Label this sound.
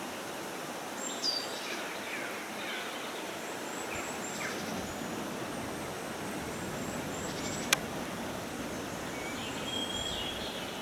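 bird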